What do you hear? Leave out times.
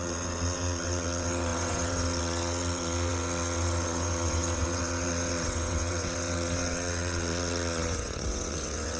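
A motor running steadily, an even pitched drone with a high whine over it.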